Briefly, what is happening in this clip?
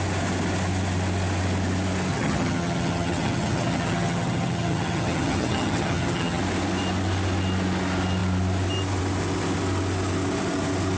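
Kubota DC-70 Pro combine harvester's diesel engine running steadily under load as the machine cuts and threshes lodged rice.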